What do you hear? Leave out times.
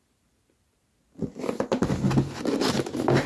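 Unboxing a tool: a cardboard box being handled and opened, and plastic bags and wrapping crinkling, in stop-start bursts with short silent gaps. A few knocks against the box.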